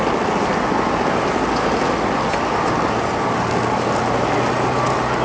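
Steady busy city-street ambience: a constant wash of many overlapping voices from passers-by, with faint traffic noise under it.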